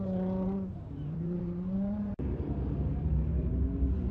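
Dodge Charger's engine revving up and down as the car slides on dirt. About two and a half seconds in, an abrupt cut gives way to a lifted pickup truck's engine running and revving as it churns through a mud pit, with more low rumble.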